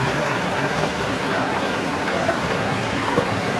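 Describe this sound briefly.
Mountain stream rushing steadily over rocks below a waterfall.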